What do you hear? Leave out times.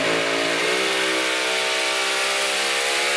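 Modified pulling tractor's engine running flat out under load as it drags the weight-transfer sled down the track.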